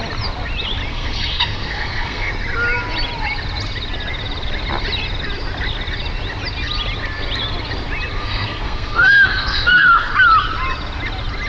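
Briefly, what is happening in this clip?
A flock of flamingos calling: a constant chatter of many short goose-like calls.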